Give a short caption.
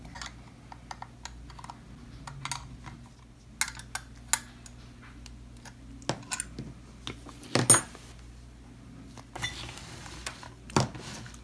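Scattered small metallic clicks and taps of hardware being handled as a Dynaco tube-amplifier output transformer is reassembled: threaded rods slid through the laminations, nuts fitted, steel end covers seated.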